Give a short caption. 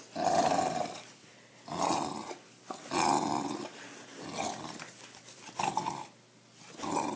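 English bulldog growling during a tug-of-war game with a rubber toy bone, in about seven short growls with brief pauses between them.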